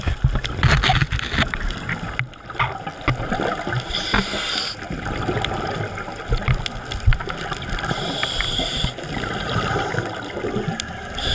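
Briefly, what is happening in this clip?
Underwater sound of scuba diving: a steady rushing.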